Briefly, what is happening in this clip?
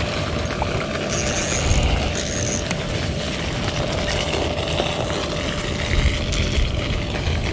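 Spinning reel being cranked to bring in a hooked small bass. A steady low rumble of wind on the microphone runs under it.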